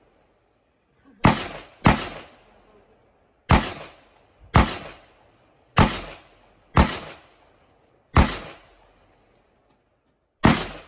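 AR-pattern semi-automatic rifle built on an Aero Precision lower, fired nine times at targets: sharp cracks each with a short echo, some in quick pairs about half a second apart, the rest one to two seconds apart.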